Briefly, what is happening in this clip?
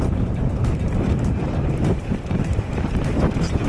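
Wind buffeting the microphone of a mountain bike's camera at speed, with a steady tyre rumble and frequent short knocks and rattles of the bike over the trail.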